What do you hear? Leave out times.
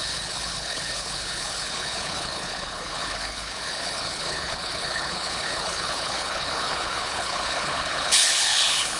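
Shantui SD22 crawler bulldozer working: its diesel engine runs steadily under the squeal and clank of its steel tracks as it pushes dirt.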